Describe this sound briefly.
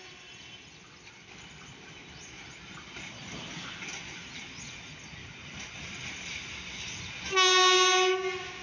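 WCAM3 dual AC/DC electric locomotive arriving with an express train.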